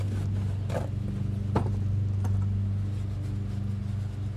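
A steady low hum, with a few light clicks and taps of tools or hands working on the fasteners around a half and one and a half seconds in.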